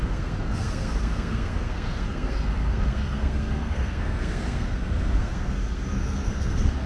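City street traffic: a steady low engine rumble of motor vehicles.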